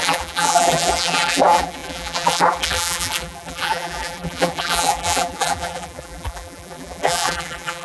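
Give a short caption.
Pages of a large hardcover photo book being turned and handled.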